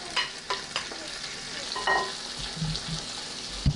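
Beef ribs sizzling in oil in a pot, a steady frying hiss. Several sharp clicks of tongs against the pot in the first half, one ringing briefly, and a heavy knock near the end.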